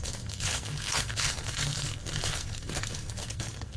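Foil trading-card pack wrapper being torn open and crinkled by hand, a run of irregular crackling rustles.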